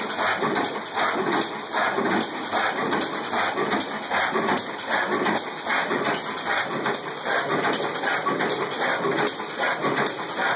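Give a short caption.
Superior stationary gas engine running steadily while it drives an oilfield pumping power, its exhaust and moving parts giving a continuous, rapid, even knocking beat.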